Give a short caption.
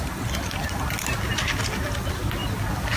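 A group of cats eating at a food dish, with irregular short crunches and clicks of chewing over a steady low rumble.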